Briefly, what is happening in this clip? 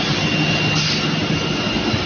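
Spunbond nonwoven production line running: a steady machine drone with a constant low hum and a thin high whine.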